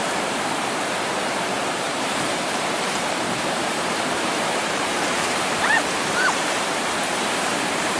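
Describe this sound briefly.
Ocean surf breaking and washing through the shallows, a steady rush, with wind buffeting the microphone.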